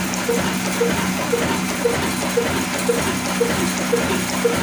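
Diamond single-cylinder horizontal 'kala' diesel engine with a heavy flywheel, rated 22 HP at 275 RPM, running slowly and evenly at about two beats a second, with a steady hum underneath.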